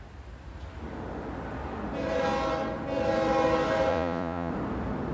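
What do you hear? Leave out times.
Approaching freight locomotive sounding its multi-note air horn: two blasts close together.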